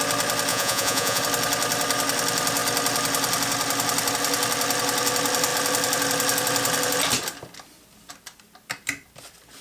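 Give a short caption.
Singer 201 sewing machine running at its top speed through 1000D Cordura nylon.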